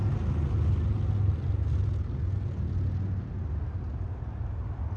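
Two heavy touring motorcycles passing on the road below, their engines making a deep, pulsing rumble that fades as they ride away.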